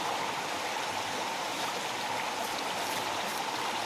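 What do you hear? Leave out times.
Steady rushing of a forest stream, an even flow without breaks.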